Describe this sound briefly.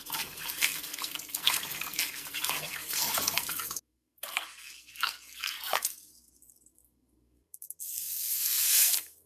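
Tap water running onto young radish greens as they are rinsed by hand in a basin.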